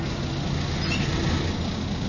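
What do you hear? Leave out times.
MAZ-105 city bus heard from inside the passenger cabin: a steady low engine and drivetrain drone.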